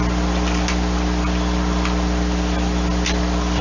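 A few faint, sharp plastic clicks at irregular spacing as LEGO bricks are handled and moved on the assembled tank model, over a steady low hum.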